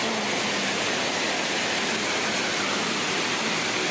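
Steady rushing noise inside a water treatment plant's filter house, from water flowing through the running filter beds and the plant's machinery.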